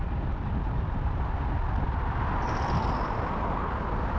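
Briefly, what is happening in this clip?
Wind rumbling on the microphone of a moving bicycle. Road traffic swells and fades several times as vehicles pass.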